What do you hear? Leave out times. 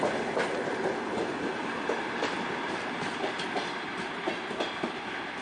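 Passenger coaches' wheels clicking over the rail joints as the tail of a departing train moves away, the clatter fading steadily as it recedes.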